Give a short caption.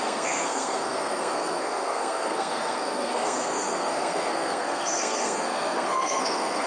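Steady high-pitched insect drone with short bird chirps scattered throughout, over a steady low background hum.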